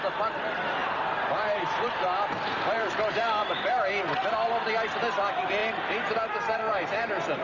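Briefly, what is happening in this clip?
Male TV commentator talking over the steady noise of an arena crowd, with a few short knocks from sticks and puck on the ice and boards.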